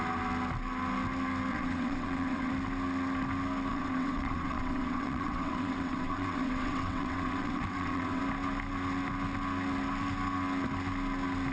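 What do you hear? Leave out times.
Mercury Optimax Pro XS 200 two-stroke V6 outboard running hard at racing speed, with wind and spray rushing past.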